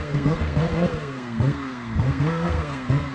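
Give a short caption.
Snowmobile engine revved again and again.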